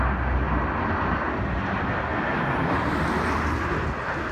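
Airbus A321 jet airliner on final approach passing low overhead with its landing gear down: a steady jet engine rumble and rush of air, turning brighter and hissier from about three seconds in as it comes closer.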